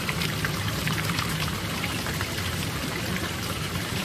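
Thin fountain jets of water falling and splashing steadily onto the surface of a swimming pool.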